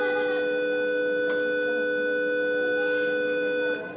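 Microphone feedback through a PA system: a loud, steady whistle of several held tones at once, with faint speech beneath it, that cuts off suddenly just before the end.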